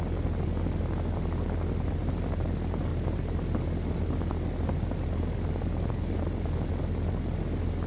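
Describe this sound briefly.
Goodman central air-conditioner condensing unit with a replacement scroll compressor, running with a loud, steady hum under the condenser fan's noise.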